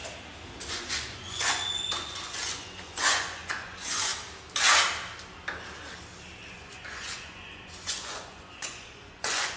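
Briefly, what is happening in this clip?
Steel trowel scraping and slapping wet cement mortar on a mortar board and from a plastic bucket while joints under granite stair treads are packed.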